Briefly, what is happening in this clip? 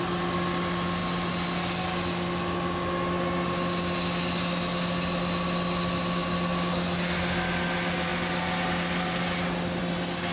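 Kuraki KBT-11WA CNC horizontal boring mill running a program: a steady machine hum with whining drive tones as the axes travel and the rotary table turns.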